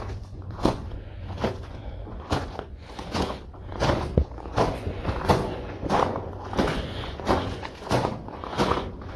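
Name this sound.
footsteps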